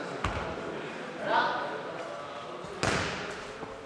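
Footnet ball bouncing once on the wooden sports-hall floor about half a second in, then struck much harder about three seconds in, each hit echoing in the hall.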